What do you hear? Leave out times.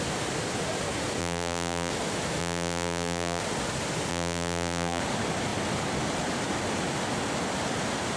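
A monsoon-swollen waterfall in full flood, its water rushing steadily and loudly without a break.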